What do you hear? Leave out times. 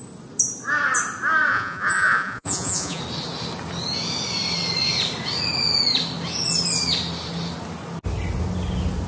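Wild birds calling.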